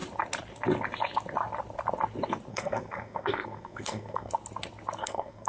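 Wood fire in an open fire pit crackling, with irregular sharp snaps and one louder pop about three and a half seconds in.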